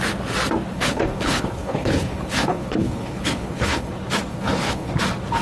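Work boots on a wooden deck and steps: scuffs across a bristle boot-cleaning brush and footsteps, heard as light knocks about three a second over a steady low hum.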